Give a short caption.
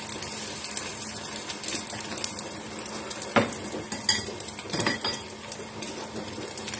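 Food sizzling in a frying pan while a metal utensil knocks and scrapes against the pan.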